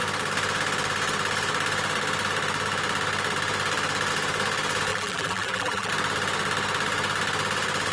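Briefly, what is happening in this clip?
A 1970 Bolex 18-3 Duo 8 mm film projector running steadily, giving an even mechanical whirring noise.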